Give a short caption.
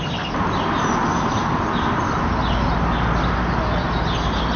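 Small songbirds chirping in short, scattered calls over a steady background rumble.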